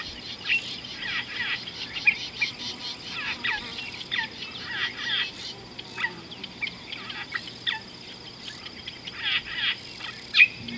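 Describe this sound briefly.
Many short bird chirps and calls, coming thick and fast, over a steady high-pitched insect drone.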